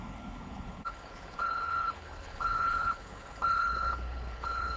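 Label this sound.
backup alarm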